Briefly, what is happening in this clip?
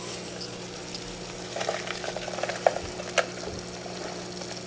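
Steady low electrical hum under scattered light clicks and crackles, the small handling noises of hands and objects around a glass vivarium.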